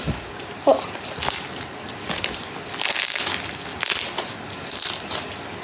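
Homemade chocolate-brown slime being stretched, pressed and squeezed by hand, giving a series of short crackling, squelching pops, about eight in all, with a longer cluster about three seconds in.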